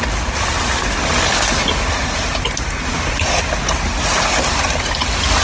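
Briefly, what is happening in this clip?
Close-up eating and handling sounds.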